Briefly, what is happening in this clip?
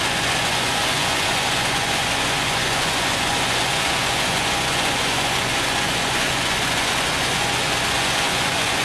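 Helicopter in flight heard from inside the cabin: the engine and main rotor make a loud, unbroken drone with a steady low hum and a higher whine held at one pitch.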